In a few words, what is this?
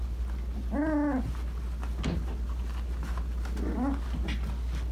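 puppy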